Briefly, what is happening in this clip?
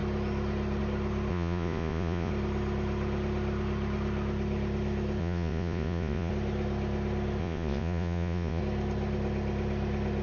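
Narrowboat's diesel engine running steadily at low revs while cruising slowly.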